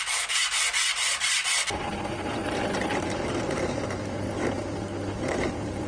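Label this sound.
sanding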